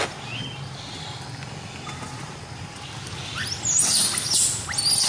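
A few high-pitched squealing animal calls in two bursts, about four and five seconds in, each sweeping up and down in pitch, over a steady low background.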